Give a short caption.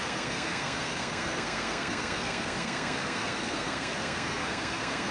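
Steady rushing of a river and its waterfall, an even roar of water with no breaks.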